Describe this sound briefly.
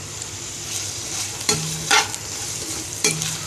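Sliced onions frying in oil in a non-stick karahi, stirred with a spatula.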